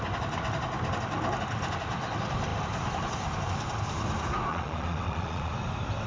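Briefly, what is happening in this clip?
Small steam locomotive hauling a coach past, working steadily with a quick, regular beat.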